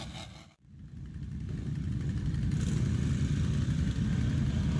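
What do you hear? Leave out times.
ATV (quad bike) engines revving hard and rising and falling in pitch as the quads churn through deep mud.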